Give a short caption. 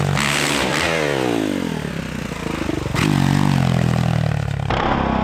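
Motocross bike engine revving hard several times, its pitch rising and falling with each burst of throttle.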